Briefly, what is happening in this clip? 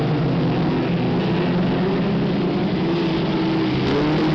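Several F2 stock car engines racing together, their overlapping notes rising and falling as the cars accelerate down the straights and lift for the bends.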